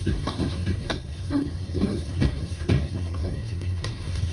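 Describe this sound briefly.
Stir-frying in a wok: hot oil sizzling and a metal ladle knocking and scraping against the wok as dried chilies and chicken pieces are tossed, over a steady low kitchen roar.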